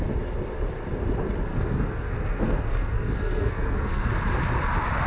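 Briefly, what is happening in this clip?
Wind buffeting the microphone of a bike-mounted action camera while cycling, a loud steady rush with heavy low rumble.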